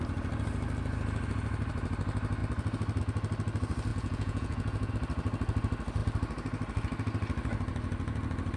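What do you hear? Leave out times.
CFMoto utility ATV engine idling steadily.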